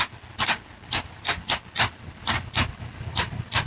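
Computer mouse button clicking: about a dozen quiet, sharp clicks at uneven intervals as on-screen images are selected, dragged and resized.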